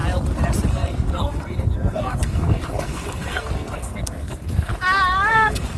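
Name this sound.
wind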